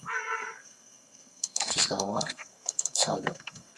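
Computer keyboard and mouse clicks, several sharp separate taps while a SketchUp model is being edited, with people talking. A short steady buzzing tone sounds near the start.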